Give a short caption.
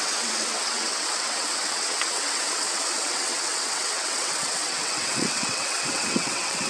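Steady rushing of a mountain stream.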